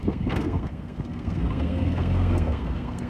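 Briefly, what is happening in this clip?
Open-air sound on a small fishing boat.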